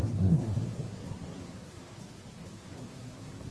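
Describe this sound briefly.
Ocean surf.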